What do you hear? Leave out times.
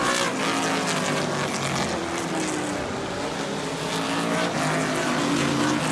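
Engines of two racing super trucks running nose to tail around an oval.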